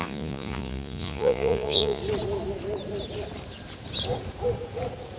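Birds calling: a low, wavering coo lasting about two seconds, starting near one and a half seconds in, with a fainter repeat later and a few short high chirps.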